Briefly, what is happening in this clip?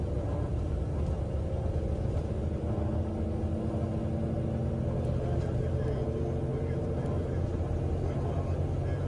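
Volvo B9TL double-decker bus's six-cylinder diesel with Voith automatic gearbox, heard from inside the upper deck as the bus drives along.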